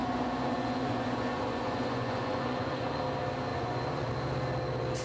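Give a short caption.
Metra F40PH-2 diesel locomotive's EMD 16-cylinder engine running steadily as the train pulls out of the station.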